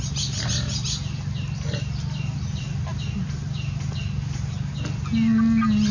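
Birds chirping in short, quick clusters of high notes over a steady low hum. About five seconds in, a louder low call comes in, held at one pitch for about a second.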